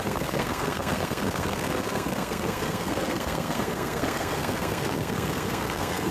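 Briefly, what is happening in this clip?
Steady, dense rumble of aircraft noise, heaviest in the low end, with no rise or fall in pitch.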